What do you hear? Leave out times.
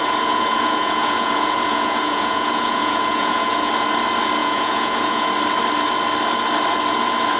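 Three-phase vertical milling machine running steadily on a static phase converter, its spindle and drill chuck turning with a steady whine made of several held tones.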